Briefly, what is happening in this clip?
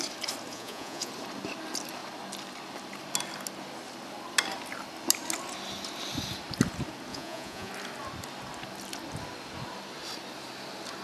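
Eating instant noodles from a bowl of broth: wet slurping and chewing, with scattered short clicks of chopsticks against the bowl.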